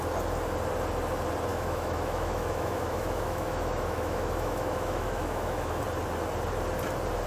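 Steady low machinery drone with a constant mid-pitched hum running through it, typical of a ship's engines and machinery heard from inside the vessel.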